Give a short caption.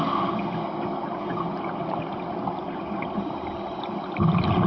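A scuba diver's regulator heard underwater.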